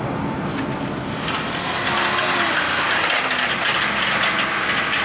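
Flight deck vehicle and machinery noise: an engine running steadily, with scattered clicks and rattles.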